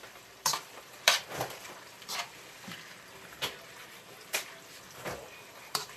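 Metal tongs clicking and scraping against a wok as diced chicken is stir-fried, in irregular strikes about once a second over a faint frying sizzle.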